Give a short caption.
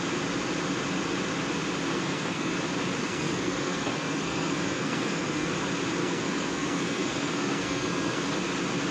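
JCB 3DX backhoe loader's diesel engine running steadily as the backhoe digs out a tree stump, with a few faint knocks.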